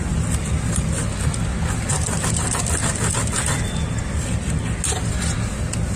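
Soft taps and scrapes of mud eel being sliced into pieces on a boti blade, scattered irregularly, with one sharper click about four and a half seconds in, over a steady low background noise.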